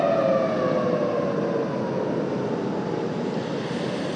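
Federal Signal Thunderbolt civil defense siren winding down at the end of its attack signal. Its chord of several tones slides steadily lower in pitch and fades over a steady rushing noise.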